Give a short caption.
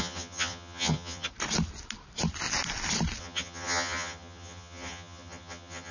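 A knife scraped repeatedly down a ferrocerium rod.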